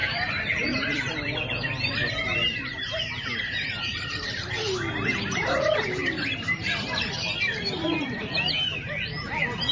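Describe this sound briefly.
Several white-rumped shamas (murai batu) singing at once, a dense, unbroken tangle of overlapping whistles, trills and chattering phrases, over a low background murmur.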